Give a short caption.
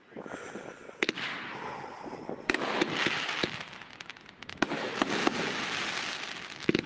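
Consumer aerial fireworks going off.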